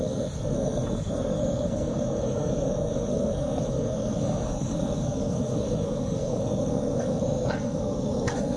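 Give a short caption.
Loud, steady low rumble with a few faint clicks scattered through it.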